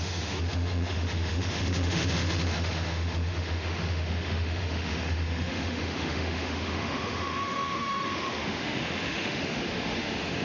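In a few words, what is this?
freight train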